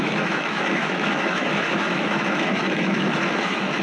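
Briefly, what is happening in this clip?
Wooden box hand-crank coffee mill grinding coffee beans: a loud, steady grinding as the crank is turned.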